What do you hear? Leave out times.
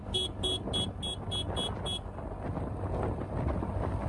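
TVS NTORQ 125 scooter running under acceleration at highway speed, with wind rushing over the microphone.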